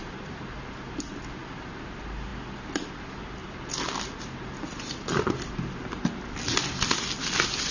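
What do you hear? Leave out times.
Clear plastic shrink wrap being slit and peeled off a cardboard product box. A few small isolated clicks come first.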